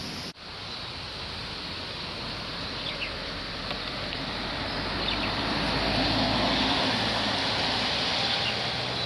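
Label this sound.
ambient noise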